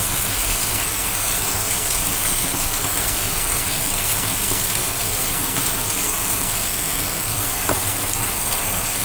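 Batter-coated small fish frying in hot oil in a pan, a steady crackling sizzle, with a couple of faint clicks near the end.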